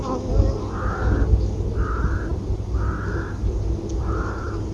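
Four faint bird calls, each about half a second long and about a second apart, over near silence.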